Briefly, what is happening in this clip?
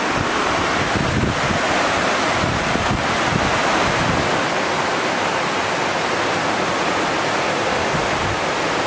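A tall waterfall's steady rush of falling water: a dense, even hiss with a low, uneven rumble underneath.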